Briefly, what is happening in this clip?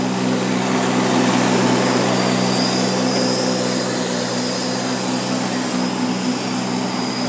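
Ride-on floor scrubber running with a steady motor hum as it drives over a wet stone floor.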